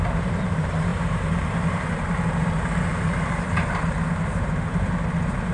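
Diesel engines of tractors and a JCB backhoe loader running steadily, a low even drone.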